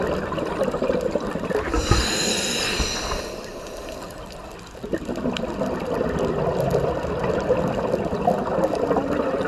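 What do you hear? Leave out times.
Scuba diver breathing through a regulator underwater.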